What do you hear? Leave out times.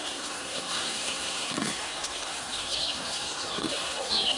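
A sow nursing her two-week-old piglets in straw: soft pig grunts and straw rustling.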